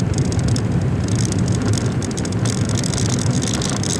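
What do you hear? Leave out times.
Road noise inside a moving car's cabin.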